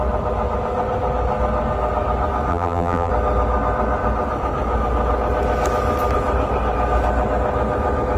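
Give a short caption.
Model Southern Pacific diesel locomotives running slowly along layout track, a steady droning hum with a few faint clicks.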